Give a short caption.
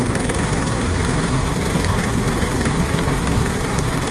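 A boat's engine running steadily at idle, an even, unchanging drone.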